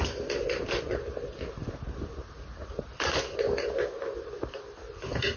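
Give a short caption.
Plastic balls rolling around the circular tracks of a tiered tower cat toy, a steady rolling rattle, with clicks and knocks as a kitten bats at them.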